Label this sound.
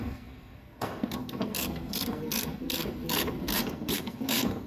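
ratchet wrench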